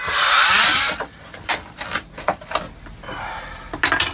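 Oscillating multi-tool cutting into a fibreglass (GRP) wall panel for about a second, making the opening for an electrical back box. Several sharp knocks and taps follow.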